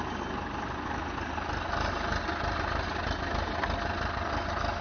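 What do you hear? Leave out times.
Ursus C-360 tractor's four-cylinder diesel engine running steadily as the tractor moves slowly with a hitched potato harvester.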